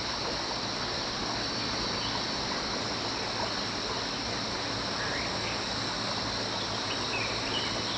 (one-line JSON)
{"title": "中路坑, 埔里鎮桃米里 - Bird calls", "date": "2015-06-11 05:57:00", "description": "Crowing sounds, Bird calls, Early morning, Stream\nZoom H2n MS+XY", "latitude": "23.94", "longitude": "120.92", "altitude": "485", "timezone": "Asia/Taipei"}